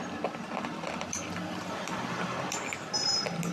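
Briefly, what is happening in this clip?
Hollow dried-clay ball being bitten and chewed close to the mouth, making irregular sharp crunches and cracks of clay breaking between the teeth.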